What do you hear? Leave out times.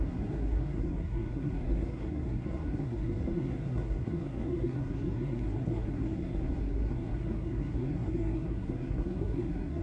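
Steady cabin noise of a Boeing 737-800 in flight, heard from a window seat by the wing: a constant low rumble of the CFM56-7B turbofan engines and airflow, with a faint steady high whine on top.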